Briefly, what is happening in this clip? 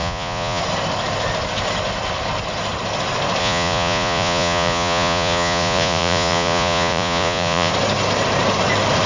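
Gomselmash KZR-10 'Polesye Rotor' combine harvester running while cutting grain: the steady noise of its engine and threshing machinery.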